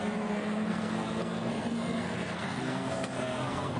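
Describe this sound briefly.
Several race cars' engines running hard and revving on the track, their pitches rising and falling as they lap and pass.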